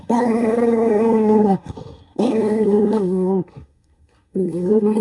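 Toy poodle growling in three long, even-pitched growls with short breaks between them, as socks are pulled onto its paws: an angry warning at having its feet handled.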